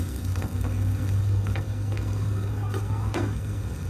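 Metal utensil scraping and knocking against a steel kadhai as boiled potatoes are mashed into a spiced vegetable mixture, with light sizzling from the hot pan. Several sharp clicks, the loudest about three seconds in, over a steady low hum.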